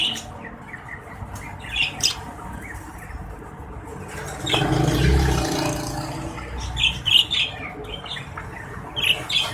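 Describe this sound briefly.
Caged exhibition budgerigars chirping and chattering in clusters of short, high calls.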